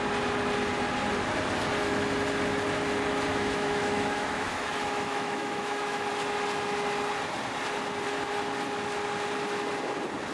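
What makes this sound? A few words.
machine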